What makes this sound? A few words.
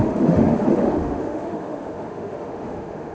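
waves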